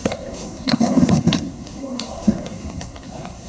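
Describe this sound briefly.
Handwriting on paper: a writing tip scratching and tapping in short strokes, faint.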